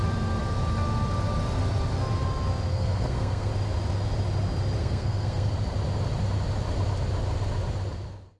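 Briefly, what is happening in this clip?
Single-engine light aircraft's piston engine and propeller, a steady low drone heard from inside the cockpit.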